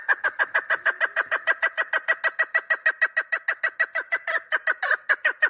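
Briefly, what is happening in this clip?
Chukar partridge calling.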